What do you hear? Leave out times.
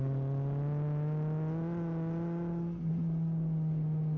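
Nissan 200SX's four-cylinder engine heard from inside the cabin, revs rising under acceleration.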